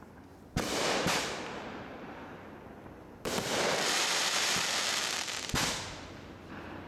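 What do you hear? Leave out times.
Aerial firework shells bursting overhead one after another.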